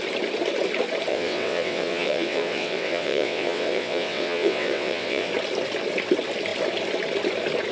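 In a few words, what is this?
splashing water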